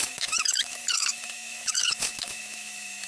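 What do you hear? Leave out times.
3M blue painter's tape being pulled off its roll in short rips, about five pulls.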